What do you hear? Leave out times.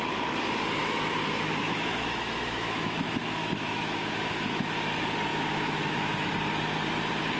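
New Holland 4710 tractor's three-cylinder diesel engine running under load as it pulls a loaded sand trailer up a rutted dirt track, its pitch shifting up and down a few times.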